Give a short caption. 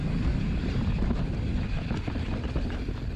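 Mountain bike rolling fast over a rough dirt trail: a steady rumble of tyres and rattle of the bike, with a few sharp knocks from bumps.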